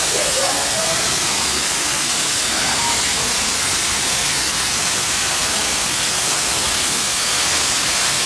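Steady rushing hiss of rainwater pouring down through a storm-collapsed ceiling. It cuts off abruptly near the end.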